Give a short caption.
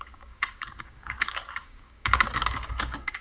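Computer keyboard typing, runs of quick keystrokes broken by short pauses.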